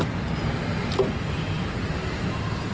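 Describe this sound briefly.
Steady low traffic rumble of a street-side stall.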